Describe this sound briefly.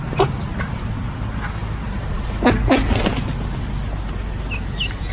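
Mallard ducklings peeping.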